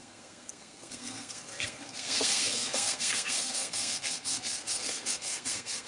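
A hand rubbing back and forth over a paper card, pressing freshly glued designer paper pieces flat: a dry papery rubbing that starts faintly about a second in and settles into quick strokes, about three a second.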